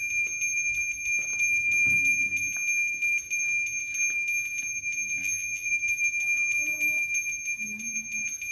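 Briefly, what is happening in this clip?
Insects calling: a steady, high-pitched drone that pulses rapidly without a break.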